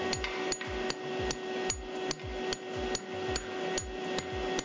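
Hammer striking a steel expanding sleeve anchor, driving it down into a drilled hole in a concrete floor through a steel post's base plate. The blows come evenly, about two to three a second, each a sharp metallic hit with a low thud, over a steady hum.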